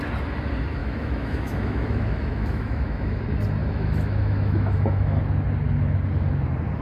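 A low engine drone over a steady outdoor rumble. It swells about halfway through and eases off again near the end.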